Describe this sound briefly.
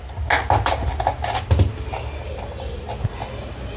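Packaging being handled by hand.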